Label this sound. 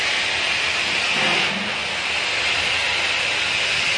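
hiss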